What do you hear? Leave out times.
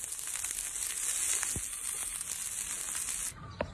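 Whole tomato sizzling and crackling on a hot stone slab.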